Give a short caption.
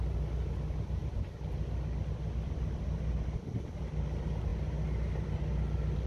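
Steady low rumble with no clear events in it, with faint thin tones now and then higher up.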